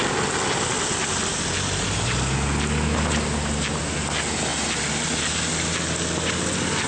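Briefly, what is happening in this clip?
Steady rain and wind noise with scattered ticks of raindrops.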